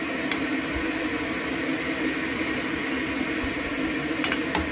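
Steady hiss and hum of beef pieces boiling in a cast-iron pot on a gas burner, with a few light clicks of a spoon against the pot as the scum is skimmed off.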